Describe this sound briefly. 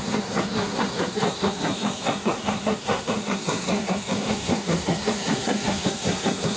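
BR Standard Class 4 2-6-4 tank locomotive 80097 working a train: rapid, steady exhaust beats with steam hiss, and coaches clattering over the rail joints.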